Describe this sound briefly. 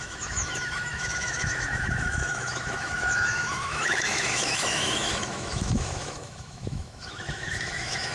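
Electric RC buggy, a Kyosho Sandmaster, driving with its motor whining, the pitch rising and falling several times as it speeds up and slows.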